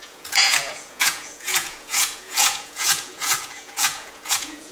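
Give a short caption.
Chef's knife dicing peeled onions on a plastic cutting board.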